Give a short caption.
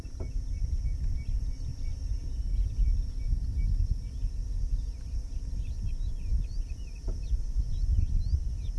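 Open-air field ambience: a low, gusting wind rumble on the microphone under a steady high insect drone, with scattered faint high chirps.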